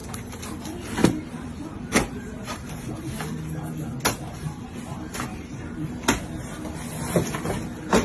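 A pizza being cut in its cardboard box with a pizza cutter: scattered sharp knocks and clatter at irregular intervals over a steady kitchen hum.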